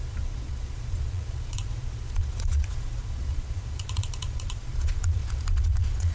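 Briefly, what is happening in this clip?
Sparse clicks and taps of a computer keyboard and mouse, a few at a time with pauses between, over a low hum.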